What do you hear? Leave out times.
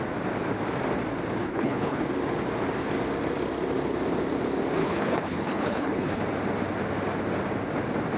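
Motorcycle engine running steadily while under way, mixed with wind rushing over the microphone.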